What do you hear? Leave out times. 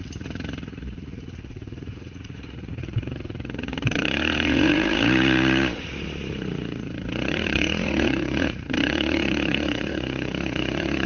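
Suzuki LT-R450 quad's single-cylinder four-stroke engine under hard throttle, its revs rising and falling as the rider accelerates and backs off.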